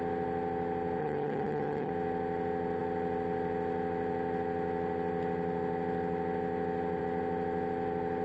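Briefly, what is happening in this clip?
Powered parachute's engine and pusher propeller running steadily in cruise flight: one unchanging drone with no rise or fall in pitch.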